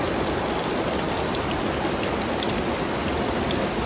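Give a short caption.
Water dripping off the ledges of a wet, mossy rock face, a steady patter of falling drops with a few sharper drip ticks.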